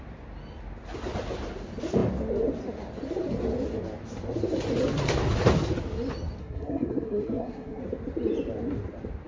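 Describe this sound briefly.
Racing pigeons cooing, many short low calls one after another, with a few brief louder rushes of noise over them.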